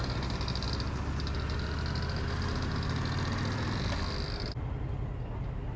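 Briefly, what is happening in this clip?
Motorcycle engine running steadily at low revs as the bike is ridden slowly.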